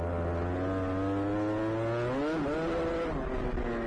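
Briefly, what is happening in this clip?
Rotax Junior Max 125 cc two-stroke kart engine at racing speed, heard from the kart itself: its pitch climbs steadily along the straights and drops sharply under braking for the corners, several times over.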